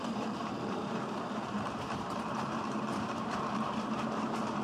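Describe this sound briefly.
Model train running on track: a steady hum with irregular clicking of the wheels over the rails.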